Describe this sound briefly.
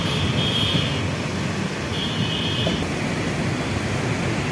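Steady road traffic: vehicle engines running with a constant hiss of noise over them.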